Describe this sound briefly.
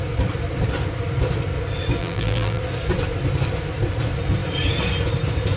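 Steady low rumble of a lit gas-stove burner under an iron kadhai of heating mustard oil.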